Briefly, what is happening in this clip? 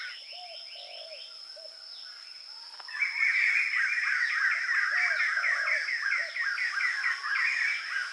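Birds chirping in long runs of rapid, repeated notes.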